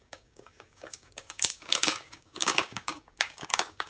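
Plastic resealable glitter pouch crinkling and crackling as it is handled, in irregular bursts of crackle.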